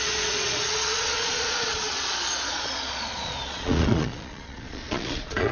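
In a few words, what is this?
power drill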